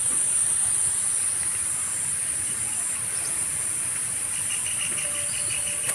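Insects chirring steadily at a high pitch, with wind rumbling on the microphone. A faint run of quick chirps comes in about two-thirds of the way through.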